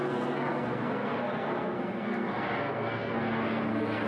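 Airplane flying overhead, its engines a loud, steady noise with a few steady tones in it.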